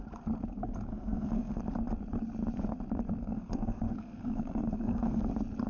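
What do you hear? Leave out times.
Mountain bike riding fast over a rooty, rocky forest trail, heard from a camera mounted on the bike: a steady rush of wind and tyre rumble with frequent small knocks and rattles from the bike.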